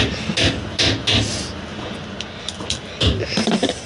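A run of sharp knocks and clattering, four in the first second and a half and a few quicker ones near the end, as objects are handled and set down on a hard surface.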